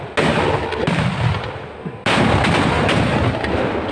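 Firecrackers exploding: three loud bangs, the third and loudest about halfway through, each trailing off in crackling and a rumble that dies away.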